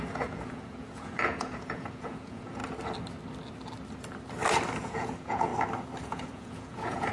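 Thin printed foil wrapper crinkling and tearing as it is peeled off a small plastic toy capsule, with scattered sharp clicks; the loudest snap comes about halfway through.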